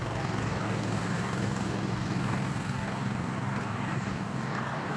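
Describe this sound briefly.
Miniature railway locomotive and passenger coaches approaching, the locomotive running steadily and the wheels rumbling on the rails.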